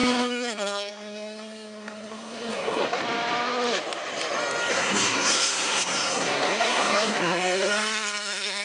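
World Rally Cars on a gravel rally stage, their turbocharged four-cylinder engines revving hard. The pitch drops and climbs several times as they brake, shift and accelerate through the corners, and rises again near the end.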